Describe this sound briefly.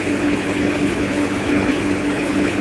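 A steady electrical hum, like a fan or appliance motor running, holding several fixed tones without change.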